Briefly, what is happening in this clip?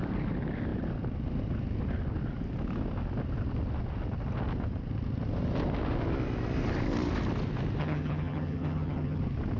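Dirt bike engine running steadily as it is ridden, its pitch rising and falling as the throttle changes.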